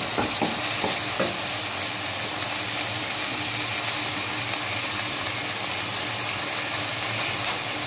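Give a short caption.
Onions and chopped tomatoes sizzling in oil in a metal karahi, stirred with a wooden spatula that scrapes and knocks against the pan again and again.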